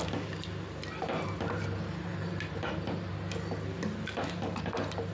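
Wooden spatula stirring thickening semiya payasam in a steel pot, with soft scraping and a few light knocks against the pot, over a steady low hum.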